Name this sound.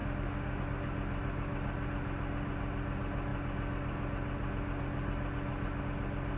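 diesel engine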